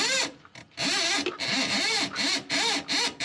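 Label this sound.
drain snake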